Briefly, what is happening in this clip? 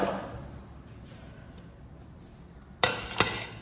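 Plastic rice-cake packet crinkling as it is handled.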